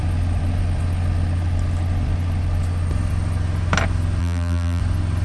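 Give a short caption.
Steady low machine hum like an idling engine, unchanging throughout.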